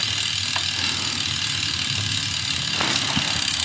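Road bike drivetrain turning in top gear: the chain runs over the big chainring with a steady, quiet running noise and a few faint ticks. Meanwhile the front derailleur's high limit screw is being backed out to stop the chain rubbing on the derailleur's cage plate.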